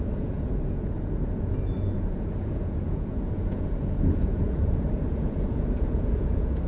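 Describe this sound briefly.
Steady low rumble of road and engine noise inside a moving car.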